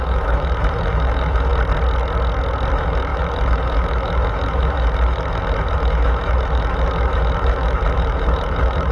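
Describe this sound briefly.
Wind rushing over the bike-mounted camera's microphone while riding, a steady low rumble, mixed with the hum of road-bike tyres rolling on asphalt.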